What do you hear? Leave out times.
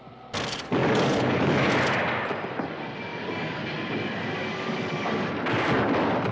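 Gunfire in a film shootout.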